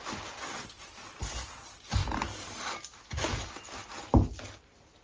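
Handling noises from a wooden lazy-Susan turntable being moved with gloved hands: four dull knocks about a second apart, the last the loudest, with faint rustling between them.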